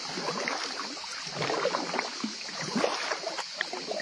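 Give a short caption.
Kayak paddle strokes dipping into calm water, with splashes and dripping from the blades coming again and again at an uneven pace, over a steady high hiss.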